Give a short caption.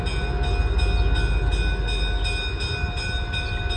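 Diesel locomotive of an EMD E5A streamliner (Burlington's "Silver Pilot") running as it rolls slowly past: a steady engine rumble that swells and eases, with a steady high whine held over it.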